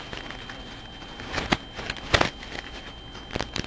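Handling noise of a plastic iPod touch case and its clear plastic packaging: light rustling, with a few sharp clicks, a pair about one and a half seconds in, another pair near the middle and a cluster near the end.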